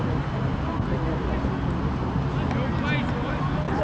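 A football being kicked twice, two sharp thuds about a second apart, the first the louder, over faint distant shouts from players on the pitch.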